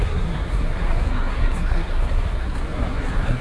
Linsen S. Rd., Taipei City - walking on the Road
walking on the Road
Binaural recordings